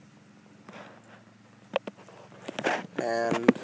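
Mostly quiet, with a few faint clicks, then a short stretch of a person's voice about three seconds in.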